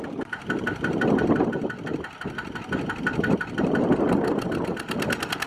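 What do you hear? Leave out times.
Single-cylinder diesel engine of a two-wheel walking tractor running with a fast, even chug.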